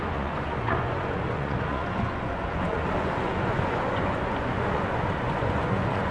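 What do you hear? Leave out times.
Boat engines running at low speed, a steady low drone under a wash of noise.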